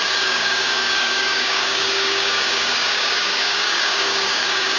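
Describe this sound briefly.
Sandia carpet extractor running steadily, its plastic wand drawn across a fabric car floor mat to suck out sprayed-on foaming carpet cleaner. It gives a constant suction rush with a slightly wavering motor hum.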